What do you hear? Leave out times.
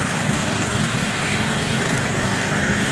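A stream of vintage two-stroke Vespa and Lambretta scooters passing one after another, their small engines buzzing and revving as they ride by.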